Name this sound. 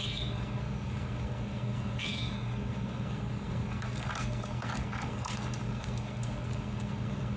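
computer keyboard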